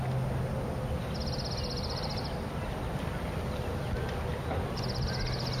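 Outdoor background with a steady low hum, broken twice by a high, rapid trill about a second long, with a few faint clicks.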